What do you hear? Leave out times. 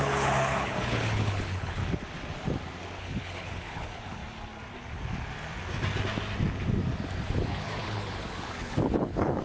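A 1968 Škoda 1203 van being driven around a test course. Its four-cylinder petrol engine rises in pitch as the van accelerates towards the microphone.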